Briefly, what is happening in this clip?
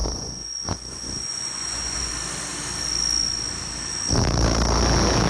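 Laser cleaner stripping paint from a painted Harley-Davidson fender: a loud hiss while the beam ablates the paint.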